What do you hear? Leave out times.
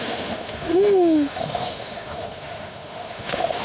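Steady drone of tropical insects in an overgrown orchard, with faint rustling and snapping of grass and leaves as someone pushes through and parts the undergrowth by hand.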